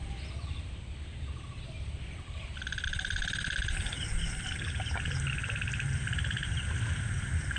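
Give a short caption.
Frogs calling.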